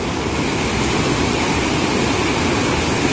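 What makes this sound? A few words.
stream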